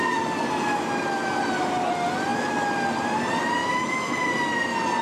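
Fire truck siren sounding a slow wail, heard from inside the cab: its pitch falls and then rises again about midway, over the steady rumble of the truck.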